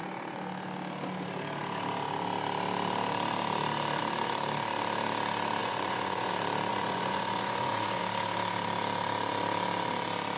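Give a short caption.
1969 Eska Golden Jet 3.5 hp two-stroke outboard motor running under way at low throttle.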